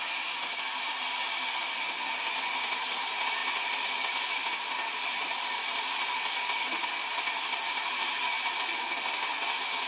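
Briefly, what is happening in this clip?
A large sawmill band saw runs and cuts through timber, making a steady whine over the noise of the cut.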